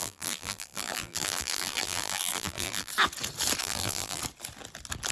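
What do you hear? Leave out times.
Foil wrapper of a Topps Chrome trading card pack being torn open and crinkled by hand, with a dense run of crackling and several sharper rips.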